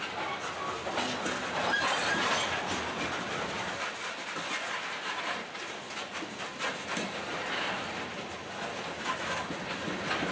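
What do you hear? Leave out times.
Loaded coal hopper cars of a freight train rolling past at close range: steel wheels clacking over the rail joints, with a few brief high wheel squeals.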